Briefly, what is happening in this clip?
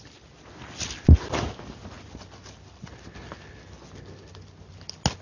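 Dry leaf litter, pine needles and twigs rustling and crackling as a gloved hand and feet move through forest undergrowth.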